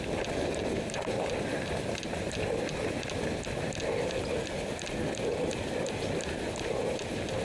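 Running footsteps on a grassy trail, picked up through a helmet-mounted camera: a steady stride rhythm of about three faint ticks a second over a soft rustling haze.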